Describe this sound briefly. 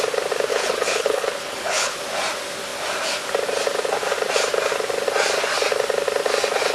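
Felt-tip marker squeaking and scratching on paper as letters are written out. It is a faint, rasping buzz broken by short pauses between strokes.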